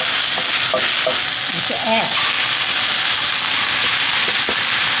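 Sliced onion, green onion and carrot sizzling steadily in oil in a stainless-steel frying pan, with a wooden spoon scraping and knocking against the pan a few times.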